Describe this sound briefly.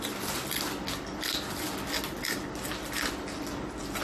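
Crisp crunches of teeth biting into and chewing a raw long green chili pepper.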